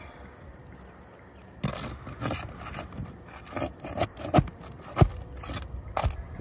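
Flat pry bar scraping and sliding under asphalt three-tab shingles to break their seals and release them, with several sharp knocks of the bar. The scraping starts about one and a half seconds in.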